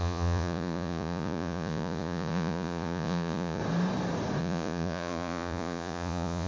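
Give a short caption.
Toyota 80 series LandCruiser engine being revved in repeated rising and falling blips, with the starter motor stuck on and running constantly alongside it.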